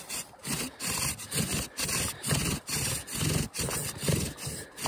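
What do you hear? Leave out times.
Bow drill being worked.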